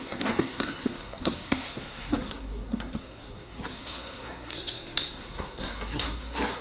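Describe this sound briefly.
Hand tools and metal parts clinking and knocking irregularly as they are handled, over a low steady hum.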